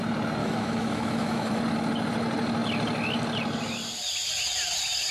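A cargo barge's engine running with a steady low hum, which stops about four seconds in. A high steady insect buzz rises as the hum ends, and birds give short chirps over the second half.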